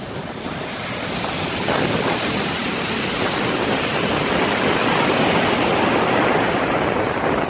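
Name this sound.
ocean waves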